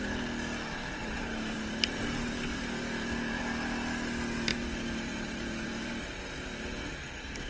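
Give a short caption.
ATV engine running steadily under way on a gravel trail, its note dropping away and picking back up a few times with throttle changes. A few sharp clicks and ticks cut through it.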